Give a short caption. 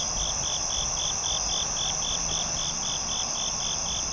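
Night insect chorus: one insect trilling steadily at a high pitch, with another chirping in a fast, even pulse beneath it, and a few sharp clicks.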